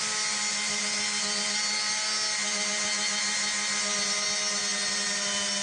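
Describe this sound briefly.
Angle grinder with a cut-off disc cutting through a steel rod.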